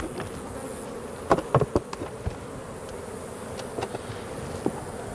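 A colony of honeybees buzzing steadily around the hive entrance, the bees agitated from the hive being opened and worked. A few short knocks come about one and a half seconds in.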